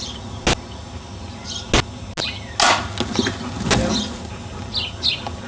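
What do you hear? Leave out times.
Small birds chirping faintly and repeatedly in the background.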